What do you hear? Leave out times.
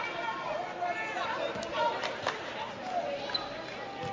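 Court sound during live basketball play: a basketball bouncing on the hardwood floor and players' voices calling out.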